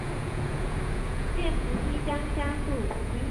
Wende Station, Taipei City - Walking into the MRT station
Walking into the MRT station, Aircraft flying through, traffic sound
Taipei City, Taiwan, 4 May 2014